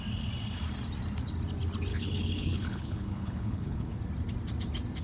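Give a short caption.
Insects trilling steadily in the background.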